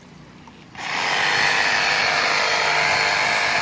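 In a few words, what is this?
power tool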